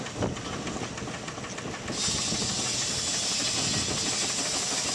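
Steam traction engine running, with one sharp knock about half a second in; about two seconds in, a loud steady hiss of steam venting from the top of the boiler starts and keeps on.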